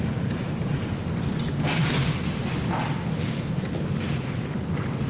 Jacob-und-Wilhelm-Grimm-Zentrum, Campus Mitte, Berlin, Deutschland - Grimm-Zentrum, Berlin - library reading room ambience
Grimm-Zentrum, Berlin - library reading room ambience. [I used the Hi-MD recorder Sony MZ-NH900 with external microphone Beyerdynamic MCE 82]